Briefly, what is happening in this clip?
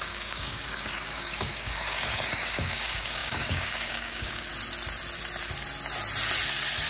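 Tilapia fillets sizzling steadily as they fry in oil in a skillet. A few sharp knocks of the spatula and tongs against the pan.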